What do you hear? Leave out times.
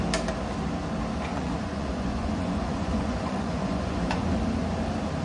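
Steady machinery hum with several fixed tones. Over it come a few sharp clicks and knocks from a screwdriver and a plastic junction box being handled.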